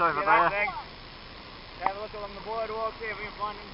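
Indistinct voices talking, in two stretches with a pause of about a second between, over a steady background hiss.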